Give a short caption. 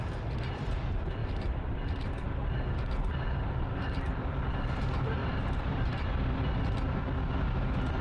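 Multi-chime air horn on a CSX GE ES44AC diesel locomotive hauling a loaded coal train.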